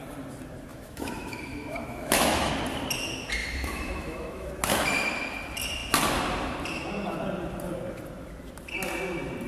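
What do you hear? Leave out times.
Badminton rally.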